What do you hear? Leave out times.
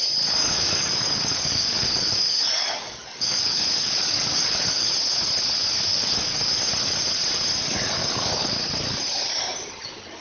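Corded electric demolition hammer with a long scraper chisel chipping floor tile off a concrete slab, running loud in long bursts with a steady high whine over the hammering.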